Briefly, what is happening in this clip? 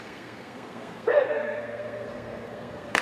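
A starter's call over the stadium loudspeakers.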